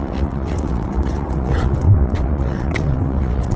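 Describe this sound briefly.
Footsteps and a dog's paws on a wet asphalt road during a leashed walk, with scattered light clicks and irregular low bumps on the microphone.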